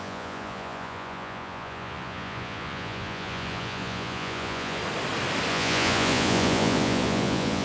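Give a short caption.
Small waves breaking and washing up a pebble beach. Each wave is a rush of surf that swells and fades, about five of them.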